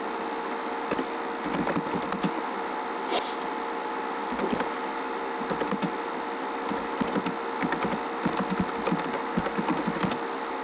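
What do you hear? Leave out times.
Computer keyboard typing in irregular runs of keystrokes over a faint steady hum.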